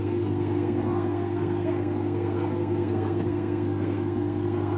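A steady, low, motor-like hum at one constant pitch.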